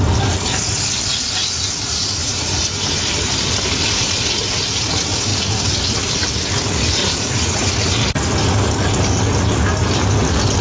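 Chocolate-flavoured puffs deep-frying in hot oil in a wok: a loud, steady sizzle, briefly broken twice near the end.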